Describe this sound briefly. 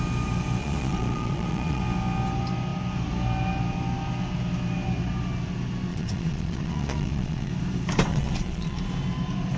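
Fendt tractor's diesel engine running steadily under load while ploughing, heard from inside the cab, with a few sharp clicks.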